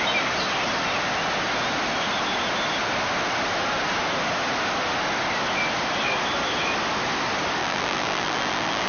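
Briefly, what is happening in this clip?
Floodwater rushing over rock cascades: a steady, unbroken whitewater rush.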